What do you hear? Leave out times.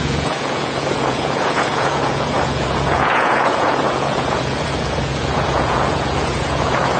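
Honda Gold Wing touring motorcycle riding at low city speed: a steady low engine hum.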